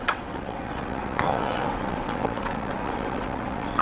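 A fork clicking against a plate a few times as it cuts into a waffle, over a steady low hum.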